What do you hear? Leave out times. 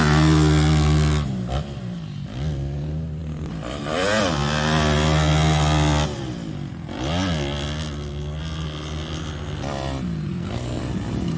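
YCF 190 pit bike's single-cylinder four-stroke engine revving hard out on the track, climbing in pitch through each gear and dropping off sharply as the rider shuts the throttle, again and again.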